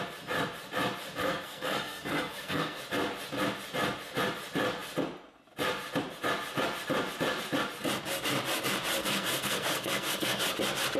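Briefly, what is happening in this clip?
Japanese pull saw cutting through a thick wooden board by hand in quick, rhythmic strokes, with a few short pauses.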